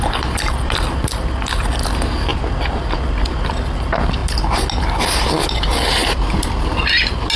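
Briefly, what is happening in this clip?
Close-miked chewing of braised pork belly and rice soaked in its sauce: wet mouth sounds and bites.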